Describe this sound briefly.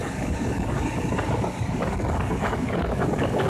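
A John Deere 4x2 Gator utility vehicle being driven, its engine running steadily under frequent rattles and knocks.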